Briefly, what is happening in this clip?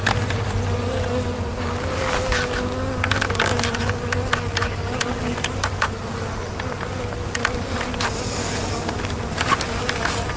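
Honey bees buzzing at a hive entrance: a steady, wavering hum, with scattered sharp clicks and ticks over it.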